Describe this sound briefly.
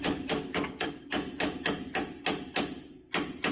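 Hammer tapping a metal drift through the clevis bolt hole on a car's lower control arm to knock the parts into line.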